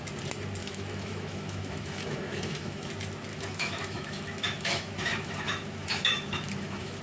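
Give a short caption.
Millet-and-vegetable patty batter sizzling in a little oil on a hot flat iron pan.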